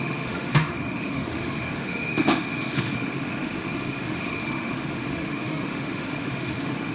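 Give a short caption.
Metal spatula knocking and scraping in a wok, a scatter of short sharp clinks.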